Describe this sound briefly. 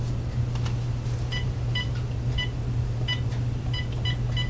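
Uniden EXAI7980 cordless phone keypad beeping as a number is dialed: about twenty short, high beeps in quick, uneven runs over a steady low hum.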